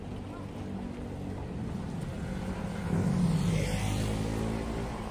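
City street traffic: a motor vehicle's engine running close by. It swells louder about three seconds in and eases off about a second later.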